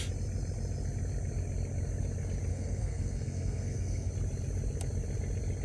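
A small boat engine running steadily at low speed, an even low hum. A brief rush of noise right at the start and a single sharp click about five seconds in.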